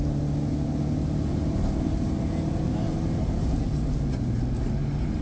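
Opel Manta rally car's engine heard from inside the cockpit, pulling at fairly steady revs along the stage.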